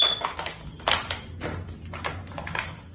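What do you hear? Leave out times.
Irregular clicks and taps of small hard objects being handled.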